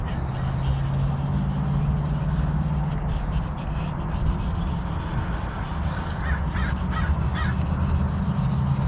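Light hand sanding of a plastic headlight lens with folded 2000-grit sandpaper, a steady soft rubbing under almost no pressure. About six and a half seconds in, a bird calls about four times.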